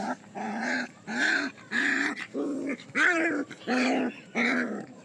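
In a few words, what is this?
puppy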